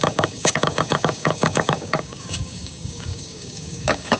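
Large cleaver-style knife rapidly chopping garlic on an end-grain wooden cutting board, fast knocks of blade on wood, about nine a second, for around two seconds. The chopping then stops, with two single knocks near the end.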